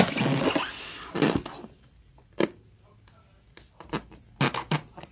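Rustling and scraping from handling the styrofoam incubator box as its lid is opened, then a few scattered light clicks and taps.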